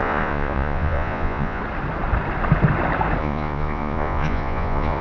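Sea water sloshing and churning close to the microphone: a steady rushing noise.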